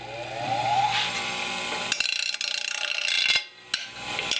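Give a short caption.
Bench grinder switched on.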